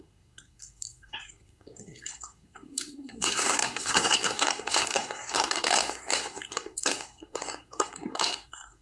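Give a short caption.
Close-up crunching and chewing of hard white chalk-like sticks.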